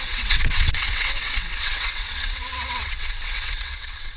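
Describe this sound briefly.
Wind rumbling on the helmet-mounted camera's microphone.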